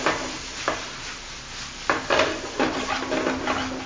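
Cranberries and orange pieces sizzling in a hot pan as they are stirred, with a spoon knocking against the pan a few times.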